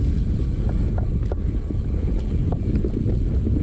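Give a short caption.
Heavy wind buffeting on the camera microphone of a mountain bike riding fast down a dirt singletrack, a loud, constant low rumble, with scattered sharp ticks and rattles from the bike over the trail.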